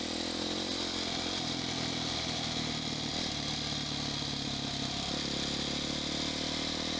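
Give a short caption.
Yamaha YZ450F's single-cylinder four-stroke engine under way at speed.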